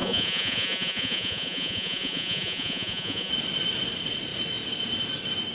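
A steady high-pitched whine sets in sharply just after the start and holds one unchanging pitch with a fainter overtone, over a faint hiss.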